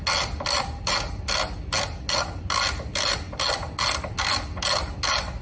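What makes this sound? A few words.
ratchet wrench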